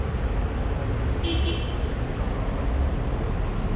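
Street traffic with a steady low rumble, and a brief high-pitched toot about one and a half seconds in.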